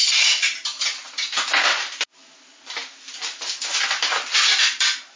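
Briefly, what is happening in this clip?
Light 3D-printed plastic wing parts being handled on a tabletop: scattered clicks and knocks.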